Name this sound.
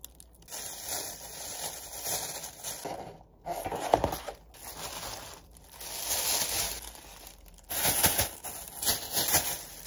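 plastic bag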